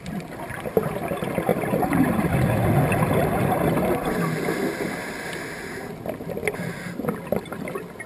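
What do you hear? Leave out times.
Underwater scuba breathing.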